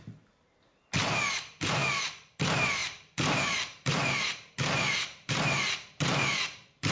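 Hitachi (HiKOKI) NR1890DBCL 18V brushless cordless framing nailer bump-firing nails into hard red gum, about nine shots in a steady rhythm of a little more than one a second, starting about a second in. Each shot is a sharp report trailed by a brief whine falling in pitch.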